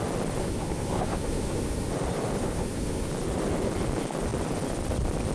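Loud steady hiss-like noise with an uneven low rumble beneath it.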